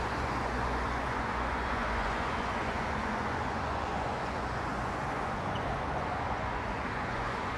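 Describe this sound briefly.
Road traffic on a multi-lane city street: cars passing one after another, a continuous wash of tyre and engine noise that swells and eases as each group goes by.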